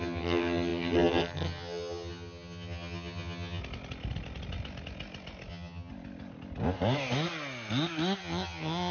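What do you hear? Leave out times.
Stihl MS362 59cc two-stroke chainsaw with a 20-inch bar and full-chisel chain.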